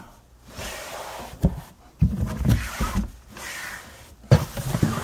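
Cloth-covered cardboard storage box being pulled out of a shelf cube: a few stretches of scraping and rustling as it slides, with a sharp knock about four and a half seconds in.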